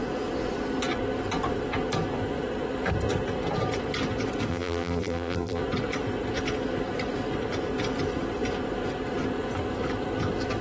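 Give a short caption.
Small scattered clicks and ticks of a hand screwdriver turning screws out of a metal plate inside a Victor TD-V721 cassette deck, with occasional light knocks of the parts, over a steady low background hum.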